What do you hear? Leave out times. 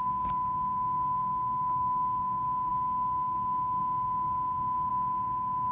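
A steady, unbroken single-pitch beep tone played through a television's speaker.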